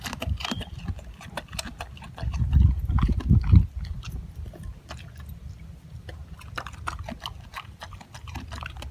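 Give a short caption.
Siberian husky chewing watermelon rind: irregular wet crunches and clicks of teeth on the rind.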